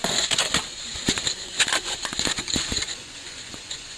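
Handling noise from a handheld camera being moved and reframed: a quick irregular run of sharp clicks and knocks over the first three seconds, then quieter.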